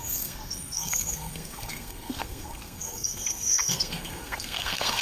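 Vervet monkeys moving about and drinking at a feeding cage: scuffling and rustling with scattered clicks, louder near the end, and a few short high chirps in the first few seconds.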